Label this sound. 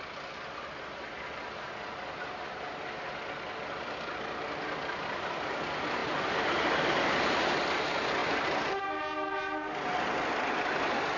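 diesel locomotive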